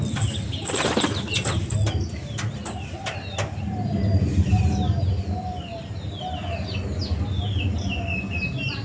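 A pigeon's wings flapping in a short flurry about half a second to two seconds in, followed by a few sharp wing claps, as a pigeon takes off or lands on the roof. Small birds keep up quick, falling chirps throughout.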